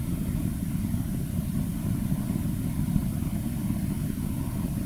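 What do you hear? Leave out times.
Steady low rumble with a faint hiss above it and no speech, even and unchanging.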